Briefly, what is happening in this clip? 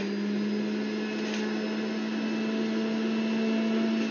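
Electric centrifugal juicer running loudly with a steady motor whine while fruit is pushed down the chute into the spinning cutter, with crackling as the fruit is shredded.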